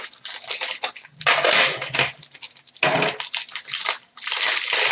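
Wrapper of an Upper Deck Premier hockey card pack crinkling and tearing as it is opened by hand, in a series of short bursts, the loudest about one and a half seconds in.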